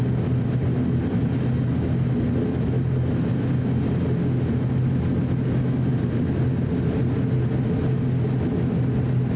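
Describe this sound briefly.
Cabin drone of an ATR 42-600's Pratt & Whitney PW127M turboprop engines and propellers at taxi power, heard from inside the fuselage: a steady, even hum with a strong low tone.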